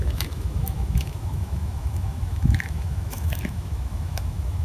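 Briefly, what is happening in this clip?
Footsteps crunching and scraping on broken brick and plaster rubble, with scattered sharp clicks and crackles of debris underfoot, over a steady low rumble.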